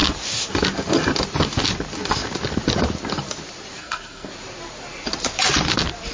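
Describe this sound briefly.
Irregular clicks and knocks of hands handling the recording phone and the things around it.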